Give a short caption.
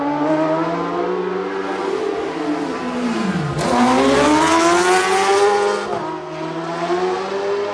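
Racing motorcycle engine at high revs, approaching from out of sight.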